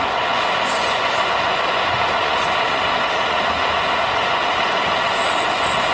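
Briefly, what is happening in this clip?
Steady sound of a running diesel truck engine from an RC scale fire truck, likely from its sound module, with a hissing edge.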